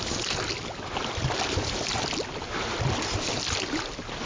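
Oars of an inflatable rowing boat dipping and pulling through river water, a few splashing strokes over a steady wash of water.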